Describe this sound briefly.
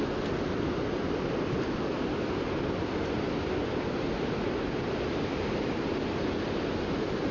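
Steady rush of river water spilling over a long low-head dam (weir), an even, unbroken noise.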